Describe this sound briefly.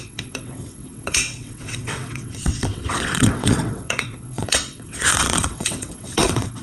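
Phillips screwdriver turning M5 machine screws into a metal end plate and crossbar: faint scattered clicks and scraping of metal on metal.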